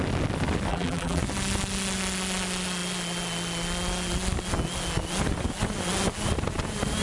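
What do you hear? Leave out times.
An FPV drone's motors and propellers running, heard from the on-board camera.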